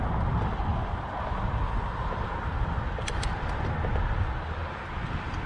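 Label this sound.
traffic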